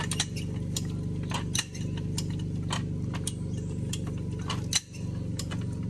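A motor running steadily, overlaid by irregular sharp metallic clicks and clinks, two or three a second.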